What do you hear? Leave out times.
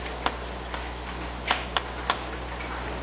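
Chalk writing on a blackboard: about six short, sharp clicks of the chalk striking the board at uneven intervals.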